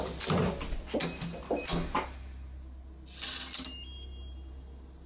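A run of sharp knocks and thuds about half a second apart, then a short brushing noise with a couple of clicks a little after three seconds, over a low steady hum.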